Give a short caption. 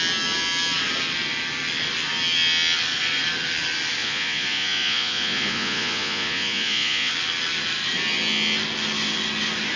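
Electric pet hair clipper buzzing steadily as it shaves a dog's belly fur.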